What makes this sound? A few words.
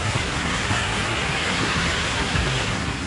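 waves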